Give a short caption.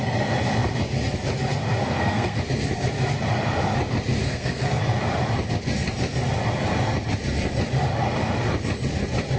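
M250 series Super Rail Cargo freight electric multiple unit passing at close range, its wheels rumbling on the rails with a regular pulsing beat.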